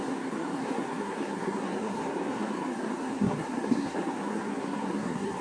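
Steady background room noise with no speech, an even hiss. Two faint, brief sounds come a little past the middle.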